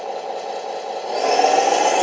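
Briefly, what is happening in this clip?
RC truck sound module (Servonaut) in a 1/14 Scania R620 playing a diesel engine idling steadily.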